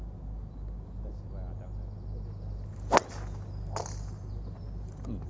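A golf club striking a ball in a full range swing, a single sharp crack about three seconds in. A fainter second crack follows just under a second later.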